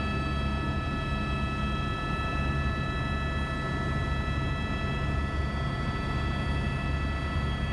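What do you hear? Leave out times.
Tour helicopter in flight, heard from inside the cabin: a loud, steady engine and rotor drone under a layer of steady high whining tones.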